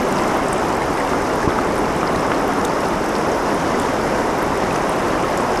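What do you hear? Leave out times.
Shallow river running over rocks in a steady, even babble of rippling water.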